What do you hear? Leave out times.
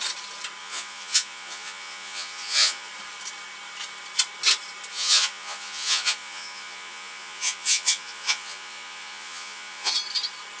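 Steel trowel scraping thin-set mortar out of a plastic bucket and spreading it over cement board seams: short, irregular scraping strokes, some in quick runs.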